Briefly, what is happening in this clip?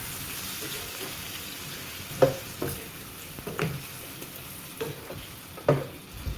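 Sardine and chayote stew sizzling in a frying pan just after water is added, the sizzle slowly dying down, while a ladle stirs it and knocks against the pan a dozen or so times.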